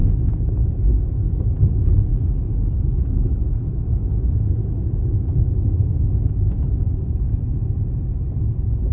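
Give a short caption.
Car engine and road noise heard from inside the moving car's cabin.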